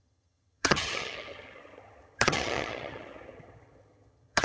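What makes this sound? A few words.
rifle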